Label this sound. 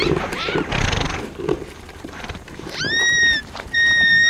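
cat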